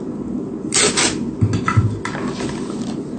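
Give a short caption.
Paper pages of a notebook being handled and turned.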